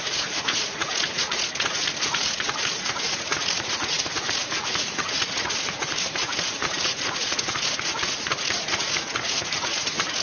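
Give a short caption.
Old Noda stationary petroleum engine running, a fast, steady mechanical clatter of rapid ticks, with other old engines running alongside.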